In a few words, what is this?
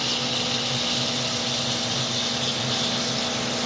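CNC mill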